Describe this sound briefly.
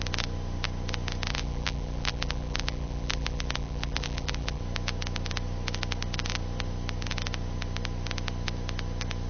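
Cessna 152's four-cylinder Lycoming engine in steady flight, a constant low drone heard through the cockpit intercom audio, with frequent static clicks and crackle over it.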